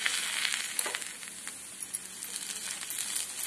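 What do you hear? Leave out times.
Oil sizzling under a paneer paratha frying in a nonstick pan as a steel spoon spreads oil over its surface. The sizzle swells and eases, and there are a few light clicks later on.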